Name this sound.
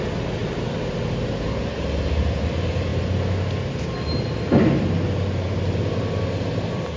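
engine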